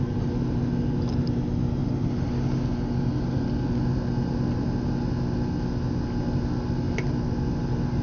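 Steady low machine hum, with three faint short ticks.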